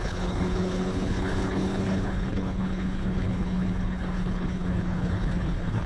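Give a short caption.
Mazda MX-5's 1.6-litre four-cylinder engine running hard on track, heard onboard.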